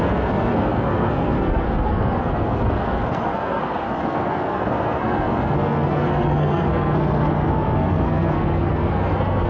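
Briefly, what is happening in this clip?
Steady road traffic noise from vehicles passing on a busy road.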